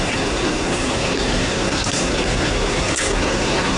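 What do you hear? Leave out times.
Close-up chewing and biting on a fried vegetable roll, with short sharp crunches and clicks scattered through.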